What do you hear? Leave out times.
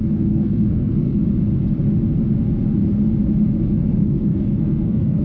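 Steady low cabin drone of a Boeing 777-300 in flight, the engine and airflow noise heard inside the passenger cabin.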